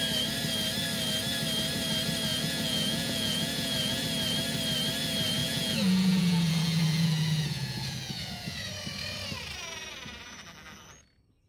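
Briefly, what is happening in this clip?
18 V Ryobi cordless drill spinning the shaft of a permanent-magnet wind-turbine generator.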